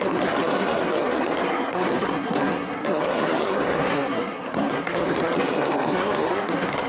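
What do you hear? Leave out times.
Fireworks display: aerial shells bursting in rapid, continuous bangs and crackling.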